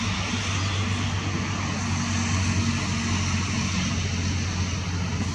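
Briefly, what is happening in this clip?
Steady low rumble of distant engine noise, even throughout.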